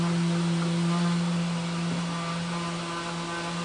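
A steady electrical hum, with the faint scrape of a steel card scraper taking light cuts of hardened epoxy squeeze-out off a wooden rifle stock.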